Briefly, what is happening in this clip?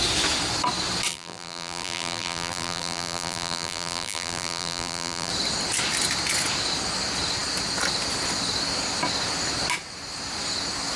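Eggs being cracked against a wooden cutting board.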